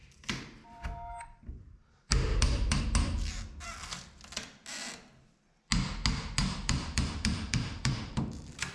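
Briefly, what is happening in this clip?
Bouts of rapid thuds and knocks, with short lulls between, as a crowbar prises and bangs a cut-out section of the container's fibreglass wall skin loose from the foam insulation behind it.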